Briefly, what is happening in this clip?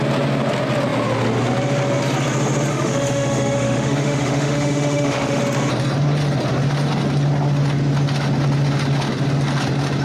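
Industrial crusher machine running with a loud, steady motor hum while it crushes material, with a continuous grinding and cracking noise over the hum.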